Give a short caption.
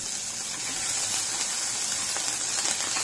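Green chillies and ginger sizzling in hot oil with cumin and mustard seeds in a non-stick kadhai, a steady hiss as they are stirred with a wooden spatula.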